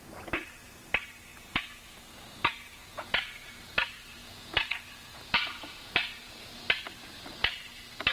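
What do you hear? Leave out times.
Wooden bo staffs clacking against each other as two fighters trade strikes and blocks.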